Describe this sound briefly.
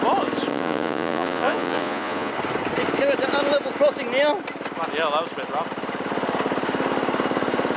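Ride-on miniature railway locomotive running along the track, a steady hum of the running loco under fast clicking from the wheels and rails.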